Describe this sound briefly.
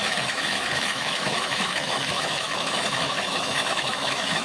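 Countertop electric blender running at speed, churning ice cubes, ice cream and milk into a shake, with a steady whine over the noise.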